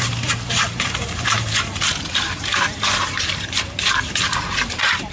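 Wooden pestle pounding and tossing papaya salad in a clay mortar: a quick, irregular run of wet knocks, two or three a second, over a steady low hum.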